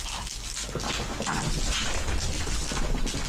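Dogs playing: a rapid run of clicks and patters from paws and claws, growing louder with heavier low thuds about halfway through.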